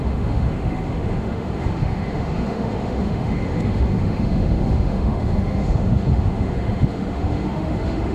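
Diesel locomotive rumbling steadily as it approaches slowly with a passenger train.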